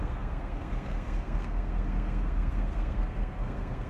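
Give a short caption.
A passing vessel's engines drone steadily under wind rumble on the microphone and water noise.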